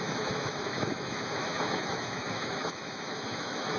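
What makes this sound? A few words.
rain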